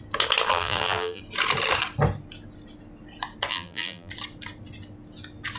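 A deck of oracle cards being shuffled by hand: a quick flurry of card snaps about half a second in, a short rushing slide of cards at about two seconds, then scattered light card clicks.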